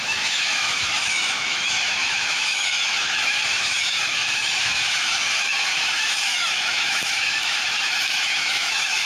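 A large flock of cockatoos calling in the treetops at dusk, many birds at once making a loud, continuous din.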